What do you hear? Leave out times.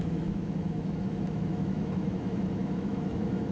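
Jet airliner cabin on the ground after door closure: idling engines and the cabin air system make a loud, steady drone with a low hum in it.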